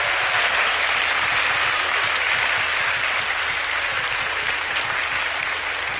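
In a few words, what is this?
audience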